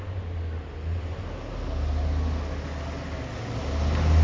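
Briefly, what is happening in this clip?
A motor vehicle driving past on the street: a low engine drone that shifts pitch a few times under a hiss of tyres on the road.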